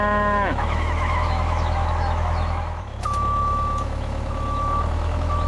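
The tail of a cow's moo, ending with a falling pitch about half a second in. From about two and a half seconds in come three steady beeps of a reversing alarm, the first one longer. A steady low engine hum runs underneath.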